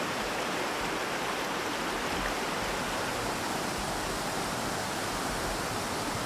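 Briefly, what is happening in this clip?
Mountain trout stream rushing steadily over rocks, a continuous even wash of flowing water.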